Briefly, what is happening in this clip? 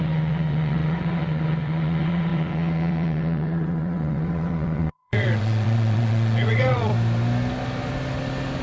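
A small boat's motor runs with a steady hum, heard from aboard the moving boat.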